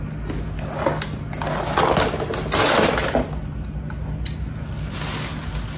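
Plastic packaging of vanilla wafers crinkling and a cardboard wafer box being handled, in a few short rustles with a couple of sharp clicks around the middle and fainter rustling later. A steady low hum runs underneath.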